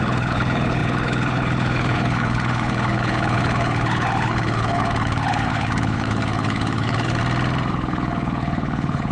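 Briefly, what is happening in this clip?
Single-cylinder diesel engine of a two-wheel walking tractor running steadily under load, hauling a loaded trailer through deep mud.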